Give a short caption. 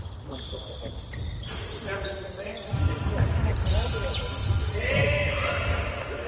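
A basketball bouncing repeatedly on a wooden gym floor during play, with players' voices calling out over it.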